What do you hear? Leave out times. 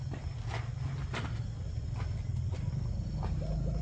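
Scattered footsteps and scuffs with light rustling of dry fronds inside a concrete culvert pipe, over a low steady rumble.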